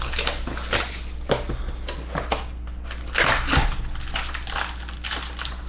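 Trading cards and a foil-wrapped card pack being handled on a tabletop: a run of short scrapes, clicks and crinkles, with one sharper knock a little before three and a half seconds in.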